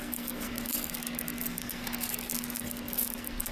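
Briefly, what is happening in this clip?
Close crinkling, crackling and scratching as a radar cable is stripped by hand.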